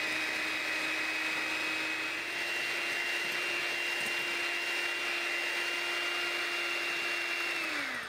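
Electric hand mixer running steadily, its beaters whipping egg whites to a foam for meringue. Near the end the motor whine drops in pitch and dies away as the mixer is switched off.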